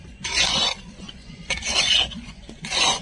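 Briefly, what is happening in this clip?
Metal spatula scraping and stirring sugar-coated winter melon pieces around an aluminium karahi.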